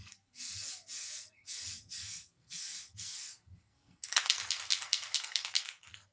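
Aerosol spray can giving a series of short spray bursts, each about a third of a second long. About four seconds in, a louder stretch of rapid clicking and hiss lasts over a second.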